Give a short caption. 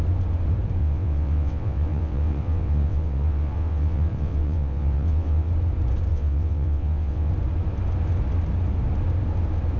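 Motorhome driving at steady speed, a continuous low rumble of engine and tyre noise heard from inside the cab.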